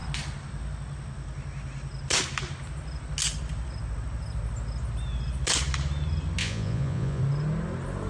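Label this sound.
pistol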